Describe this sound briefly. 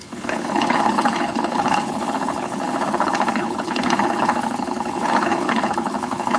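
Wooden treadle spinning wheel running while spinning wool, making a rapid, steady mechanical clatter.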